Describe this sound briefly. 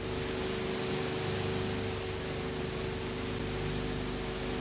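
Steady hiss with a constant hum tone underneath: background noise of an old film transfer, with no sound from the work shown.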